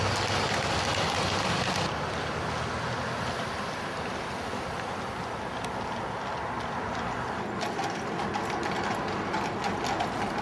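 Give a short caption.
Horses' hooves clip-clopping on a tarmac road, with the rattle of horse-drawn carriage wheels rolling.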